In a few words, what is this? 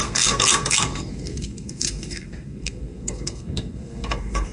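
hand tool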